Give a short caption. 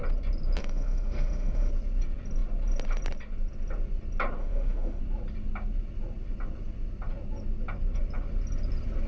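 Old dump truck driving.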